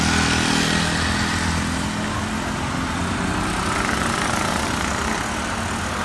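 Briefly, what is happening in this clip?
Motor vehicle engine running with road and traffic noise, steady throughout.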